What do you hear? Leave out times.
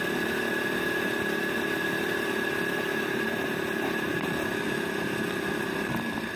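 Four-stroke 144F motorized-bicycle engine running under way.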